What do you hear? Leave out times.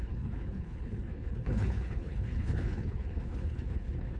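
City bus driving along: steady engine and road rumble.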